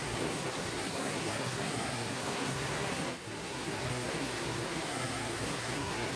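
Steady rushing noise, like running water or wind, with a brief dip about three and a half seconds in.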